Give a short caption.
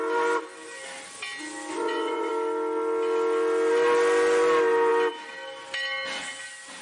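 A steam locomotive's chime whistle blows several long blasts over a steam hiss.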